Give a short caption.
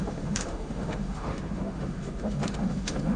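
Boat outboard motor running steadily at low trolling speed, with wind buffeting the microphone.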